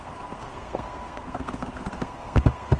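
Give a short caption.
Computer keyboard and mouse clicks as a code is typed in: an irregular run of light clicks.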